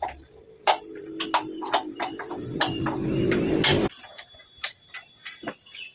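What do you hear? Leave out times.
Scattered metallic clicks and knocks of a wrench working the bolts on a homemade wood lathe's steel bed.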